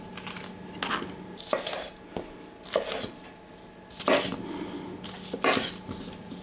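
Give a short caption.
Chef's knife slicing a red bell pepper on a bamboo cutting board.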